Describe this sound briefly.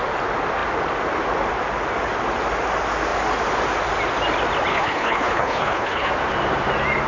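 Woodland birds calling with short, scattered chirps and a brief rapid trill, over a steady outdoor hiss.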